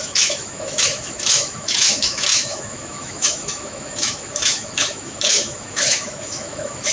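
Kitchen knife cutting through a peeled onion held in the hand, dicing it finely: a crisp cut about twice a second at uneven spacing.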